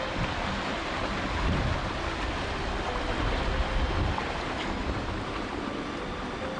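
Water rushing steadily over a low concrete weir, with wind buffeting the microphone.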